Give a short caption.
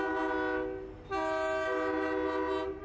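Semi-truck air horns sounding a multi-note chord, like a train horn, in several long blasts with short breaks between them.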